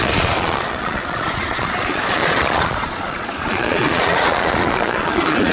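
Small sea waves washing in over a shallow shell-sand shoreline, the wash swelling and easing, with a wave breaking and splashing near the end. Wind buffets the microphone throughout.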